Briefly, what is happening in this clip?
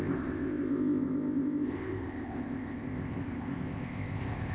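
Single-cylinder four-stroke supermoto engine heard from on board, revving up and falling back again and again as it is ridden hard through the gears.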